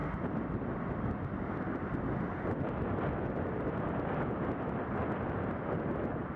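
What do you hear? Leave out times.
Valtra 8050 tractor's diesel engine working steadily under load while ploughing, a continuous even drone with no breaks.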